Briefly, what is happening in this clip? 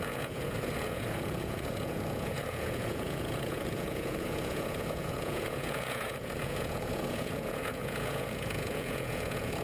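Mini Sprint race car's engine running, loud and close.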